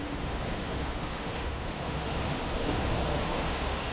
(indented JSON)
{
  "title": "West Lighthouse, Battery Parade, UK - West Pier Whitby ...",
  "date": "2019-10-05 10:30:00",
  "description": "West Pier Whitby ... lavalier mics clipped to bag ... background noise ... works on the pier ...",
  "latitude": "54.49",
  "longitude": "-0.61",
  "timezone": "Europe/London"
}